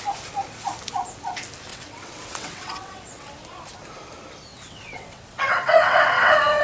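A handful of short clucks, then near the end a rooster crows loudly for about two seconds, its call dropping in pitch as it ends.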